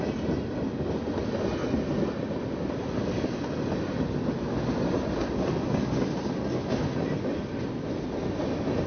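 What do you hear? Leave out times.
Freight cars of a passing train rolling by close at hand: a steady rumble and clatter of steel wheels on rail.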